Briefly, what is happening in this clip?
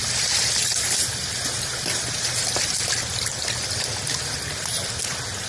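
Shallow muddy water splashing and trickling at the mouth of a clogged concrete culvert pipe, with frequent irregular small splashes and drips as hands pull debris out of the water.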